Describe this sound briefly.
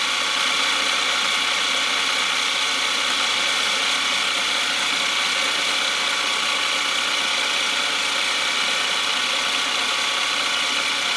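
Milling machine running steadily: a constant mechanical drone with a gear whine as it engraves graduation lines around the edge of a metal disc.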